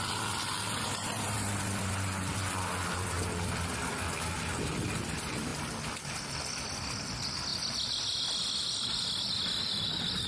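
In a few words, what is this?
aircraft engine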